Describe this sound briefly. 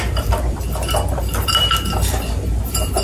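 Chopped pecans rattling in a stainless steel measuring cup as they are shaken out, with light metallic clinks and ticks and a short ring or two from the cup.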